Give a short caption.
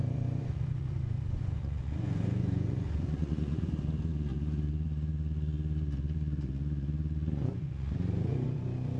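CFMoto NK400 motorcycle's parallel-twin engine running under way. Its pitch climbs and falls over and over.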